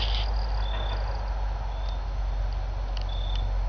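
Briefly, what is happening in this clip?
Evening outdoor ambience.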